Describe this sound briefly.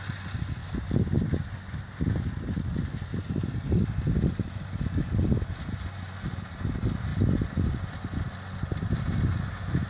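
Kubota DC-70 combine harvester's diesel engine and machinery running steadily while it harvests rice, a low hum that grows louder and brighter as the machine comes closer.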